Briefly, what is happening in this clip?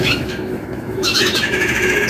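Wings flapping as small birds, house sparrows among them, fly on and off a ledge, with scattered short chirps. There are brief sharp taps.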